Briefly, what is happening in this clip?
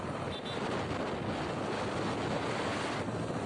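Loud wind buffeting the microphone over the rushing noise of a moving vehicle, recorded while riding in the open.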